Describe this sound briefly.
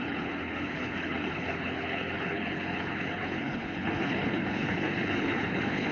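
Motorcycle engine pulling steadily in top gear as the bike accelerates from about 50 to 80 km/h, heard from the rider's seat, with rushing noise.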